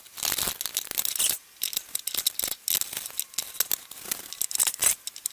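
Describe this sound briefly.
Wire cutters snipping and wires being handled, a dense run of small clicks and rustles.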